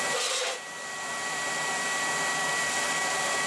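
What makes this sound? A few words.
machine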